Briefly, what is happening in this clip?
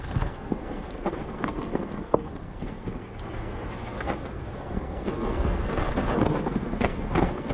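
2021 Giant Trance X 29 full-suspension mountain bike descending a dirt singletrack: tyres rolling over dirt and roots, with frequent knocks and rattles from the bike over bumps. Wind buffets the action-camera microphone.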